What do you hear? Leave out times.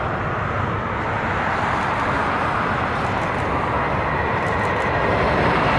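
Dual-carriageway road traffic.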